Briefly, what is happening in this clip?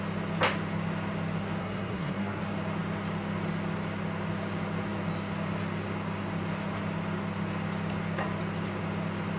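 Tongs clinking and scraping against a stainless steel frying pan and plate as rib eye steak and tomatoes are turned and lifted out.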